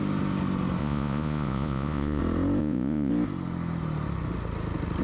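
Dirt bike engine running at a steady speed, then revving up over about a second before the throttle is chopped about three and a half seconds in, where the pitch and loudness drop suddenly and the engine runs on lower.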